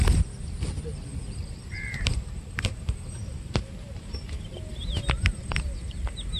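Birds calling in short chirps, with a steady low rumble and scattered sharp clicks.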